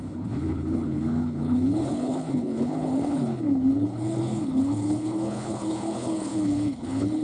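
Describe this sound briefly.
A big-horsepower lifted Jeep's engine revving hard over and over as it powers through a mud pit.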